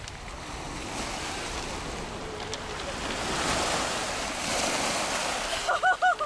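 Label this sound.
surf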